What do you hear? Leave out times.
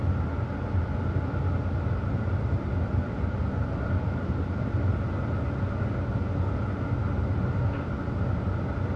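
Electrolux EW7H578S heat-pump tumble dryer running with laundry tumbling in its drum: a steady hum with a thin steady high tone over it, late in the drying program with minutes to go.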